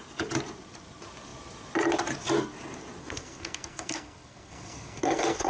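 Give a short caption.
Large plastic building blocks and marble-run track pieces being handled and pressed onto a plastic baseplate: irregular clicks and clacks of plastic on plastic.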